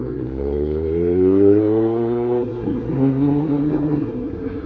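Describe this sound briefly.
Motorcycle engine with a loud aftermarket exhaust accelerating.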